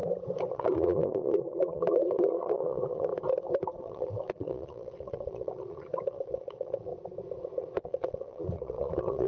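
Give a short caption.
Water sloshing and gurgling around a swimmer, dull and muffled, with the camera at the water line. Scattered sharp clicks and knocks run throughout.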